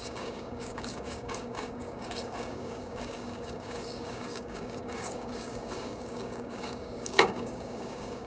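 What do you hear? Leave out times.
Fillet knife cutting through a redfish's rib bones on a wooden cutting board: faint, irregular crunching and scraping clicks.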